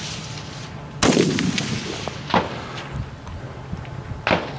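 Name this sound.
rifle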